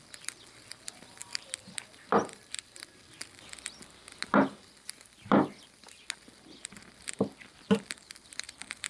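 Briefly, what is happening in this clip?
A knife cutting through clusters of oyster mushrooms on a wooden cutting board: soft tearing and scraping, with irregular sharp knocks as the blade hits the board, a few of them much louder.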